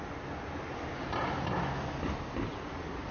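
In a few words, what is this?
footsteps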